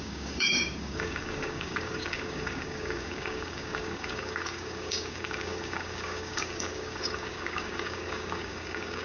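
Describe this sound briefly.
Sauce simmering in a saucepan, bubbling with a steady hiss and scattered small pops while it is stirred.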